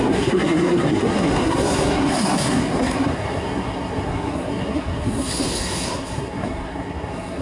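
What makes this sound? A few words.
train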